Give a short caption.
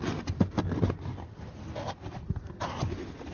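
Hands working loose the Audi A4 B8's plastic footwell trim panel under the dashboard: a run of plastic clicks, knocks and rustles.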